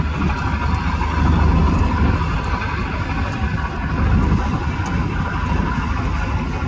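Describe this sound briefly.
Steady low rumble with continuous outdoor background noise and a faint steady hum.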